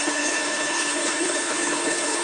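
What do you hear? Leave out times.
SawStop cabinet table saw running steadily while hickory and walnut boards are ripped through the blade.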